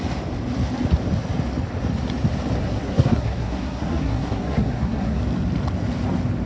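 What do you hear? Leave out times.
Wind buffeting the microphone over choppy water, with the faint steady hum of a center-console boat's outboard motor as it cruises past.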